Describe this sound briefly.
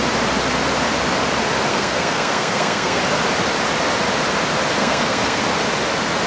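Swollen, fast-flowing Danube floodwater rushing and churning past a moored pontoon and ship's hull: a steady, dense hiss of water.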